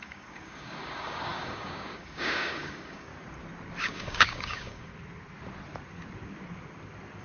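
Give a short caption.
Kayak paddle strokes swishing and splashing in shallow creek water, with scattered knocks and clicks of the paddle and fishing gear against the plastic hull. A steady thin high-pitched whine runs underneath.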